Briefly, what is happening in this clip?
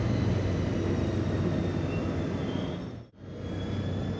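CAF electric metro train running into the platform: a steady rumble of wheels on rail.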